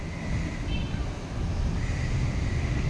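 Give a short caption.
Wind buffeting the microphone of a camera on a moving bicycle, a steady low rumble mixed with tyre noise on the wet road.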